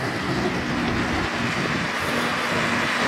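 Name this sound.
car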